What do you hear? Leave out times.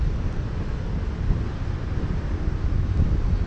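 Wind buffeting the microphone in uneven gusts, over a steady wash of road traffic.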